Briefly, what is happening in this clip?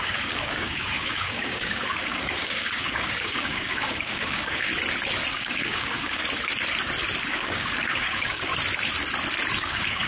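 A small cascade of water running down over stones: a faint, steady trickling and splashing with a fine patter of drops.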